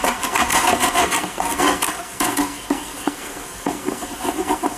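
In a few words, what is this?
paint scraper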